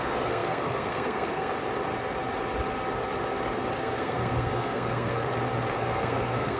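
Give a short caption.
Pot of pechay greens simmering on an electric glass-ceramic cooktop, over the cooktop's steady hum.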